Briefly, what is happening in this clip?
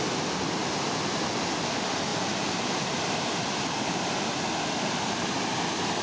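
Steady rush of water pouring over a low concrete dam spillway into the pool below.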